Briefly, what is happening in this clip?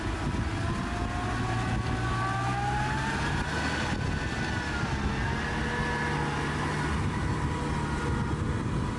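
Farm tractor's diesel engine running steadily as it pulls a rotary tiller through a flooded rice paddy.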